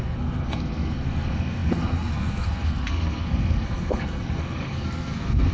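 Steady low rumble with a couple of faint clicks and a short thump near the end.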